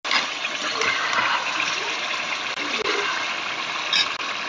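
Chicken pieces and potatoes sizzling and bubbling in hot oil and gravy in a cooking pot: a steady hiss that starts a moment in, with one short clink of the metal spoon about three and a half seconds in.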